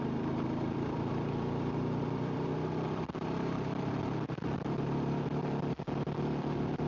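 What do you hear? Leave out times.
Kawasaki KLR650's single-cylinder engine running steadily while riding along, its pitch drifting gently up and down, over a steady rush of wind and road noise.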